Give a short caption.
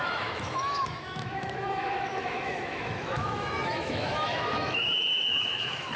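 Basketball bouncing on a hardwood gym floor during a youth game, amid continuous shouting and chatter from players and spectators in a large hall.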